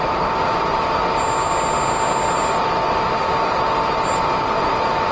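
Piezo buzzer of an ultrasonic dog-repeller circuit being tuned up from about 18 kHz toward 22 kHz, its tone mostly too high to be heard. What remains is a steady hiss with a faint steady whine, and a thin high tone for about a second and a half near the middle.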